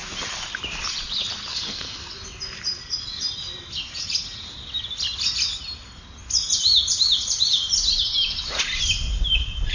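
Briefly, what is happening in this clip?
Dawn chorus: many songbirds singing and calling at once, high chirps and trills overlapping throughout.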